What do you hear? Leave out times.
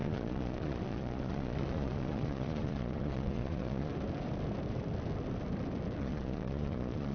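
Falcon 9 first stage's nine Merlin engines heard from the ground during ascent.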